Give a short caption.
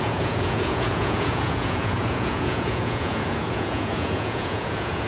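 Double-stack intermodal container well cars rolling past at close range: a steady rumble of steel wheels on rail.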